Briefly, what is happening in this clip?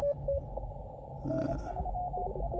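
Elecraft K2 transceiver receiving Morse code on the 20-metre band through its narrow CW filter: short beeping tones around 600 Hz over faint band hiss. As the tuning knob is turned, some tones slide down in pitch.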